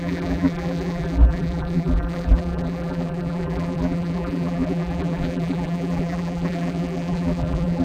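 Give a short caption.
Ocean surf breaking and washing over rocks in a steady, continuous rush, with wind on the microphone.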